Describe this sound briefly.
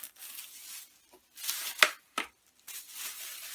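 Plastic cling film being peeled off a tray and crumpled, crinkling and crackling unevenly.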